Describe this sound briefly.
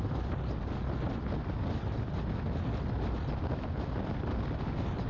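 Loud, steady wind buffeting on a bonnet-mounted action camera's microphone as the car drives at road speed, a deep rumble with no change.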